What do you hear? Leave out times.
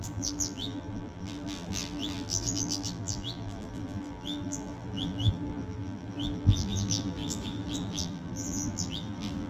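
Caged kinoi sunbird chirping: many short, high, quickly falling notes and fast runs of notes, coming in irregular bursts, over a steady low hum.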